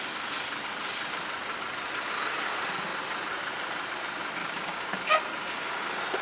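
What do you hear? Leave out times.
Dosa batter sizzling on a hot cast-iron tawa.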